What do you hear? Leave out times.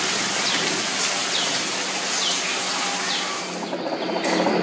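Birds chirping outdoors over a steady hiss of background noise.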